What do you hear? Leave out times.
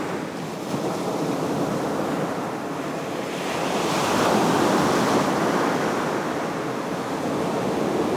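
Ocean surf breaking on a sandy beach, a steady rush that swells and ebbs as each wave breaks and washes up the sand.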